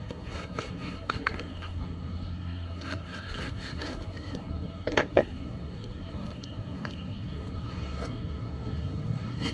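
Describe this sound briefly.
A large kitchen knife chopping through a raw whole chicken onto a wooden chopping board: sharp knocks at irregular intervals, some in quick pairs, with quieter cutting and rubbing between them.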